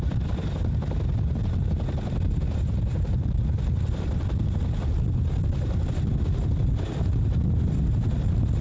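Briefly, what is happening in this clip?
Boeing CH-47 Chinook tandem-rotor helicopter hovering close by: heavy rotor beat and turbine noise with a steady high whine.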